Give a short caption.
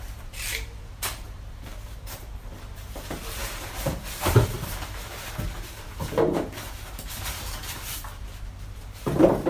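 Packaging being handled while a subwoofer is unpacked: styrofoam packing blocks knocked and pulled off, and plastic wrapping rustling.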